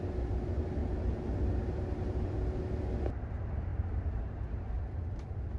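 Steady low road and engine rumble inside a moving RV's cab at highway speed. A faint steady hum in the mix and some of the higher hiss cut off abruptly about three seconds in, while the rumble carries on.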